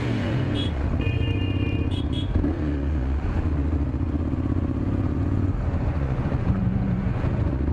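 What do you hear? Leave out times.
Ducati Monster 796's air-cooled L-twin engine, with its stock exhaust, running steadily while riding in slow traffic.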